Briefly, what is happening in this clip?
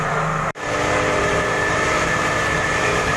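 Fire truck engine running steadily with a constant hum, typical of the truck driving its pump to feed a hose.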